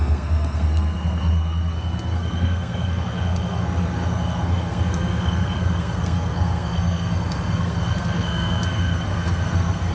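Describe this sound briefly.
EMD SD40-2 diesel locomotive running close by with its heavy two-stroke V16 rumble.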